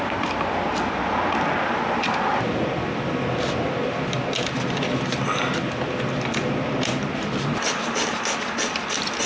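Small clicks and taps of a screwdriver and a wrench working on a plastic DC breaker enclosure, tightening the breaker terminals and a cable gland. The clicks come thicker near the end, over a steady low hum.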